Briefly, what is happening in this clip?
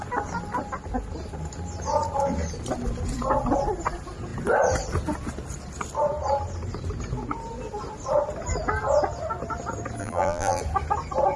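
Chickens clucking and calling, many short calls from several birds.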